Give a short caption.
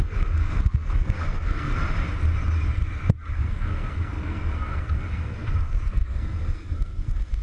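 Wind rumbling on a helmet camera's microphone as a BMX bike rides fast down a dirt track.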